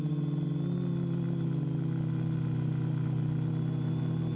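Electric motors and propellers of a multicopter in flight, heard from a camera mounted on the craft: a loud, steady buzzing hum, its pitch shifting slightly as the motors adjust thrust.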